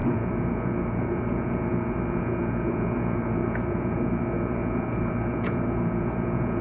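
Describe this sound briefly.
Steady electrical-type hum with an even hiss, unchanging throughout.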